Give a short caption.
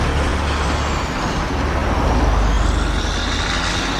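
Road vehicle sound.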